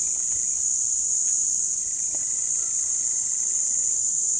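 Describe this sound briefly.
Steady, high-pitched chorus of insects buzzing in dry hillside scrub.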